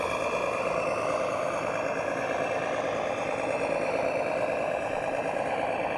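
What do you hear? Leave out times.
Scale RC trucks running in an exhibition hall, with a steady simulated diesel engine sound and hall noise.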